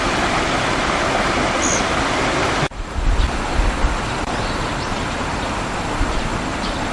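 A small stream running over rocks, a steady rushing. About two and a half seconds in it cuts off abruptly, and what follows is quieter, with wind gusting on the microphone in uneven thumps and a few faint high chirps.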